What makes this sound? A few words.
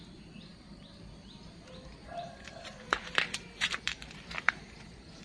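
scissors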